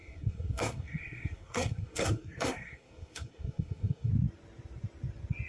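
Sharp clicks of a hand-worked switch keying a Morse signal lamp on and off, about six clicks at uneven spacing with a pause of about two seconds before the last.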